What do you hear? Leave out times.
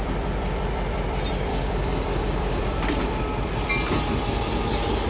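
California Western No. 64 diesel locomotive running heavily as it rolls past, its wheels clicking over the rail joints.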